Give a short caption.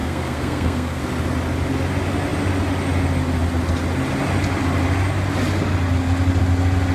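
Liebherr R 984 hydraulic excavator's diesel engine running steadily under digging load.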